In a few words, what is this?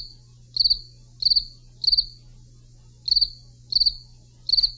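cricket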